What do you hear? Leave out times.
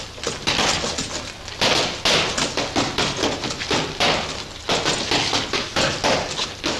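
Boxing gloves hitting an 80-kilo heavy punching bag.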